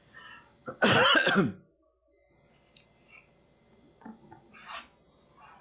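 A man coughs once, loudly, about a second in, with a few faint small sounds later on.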